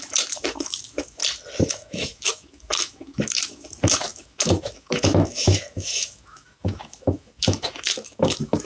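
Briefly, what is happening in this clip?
Close-up eating sounds.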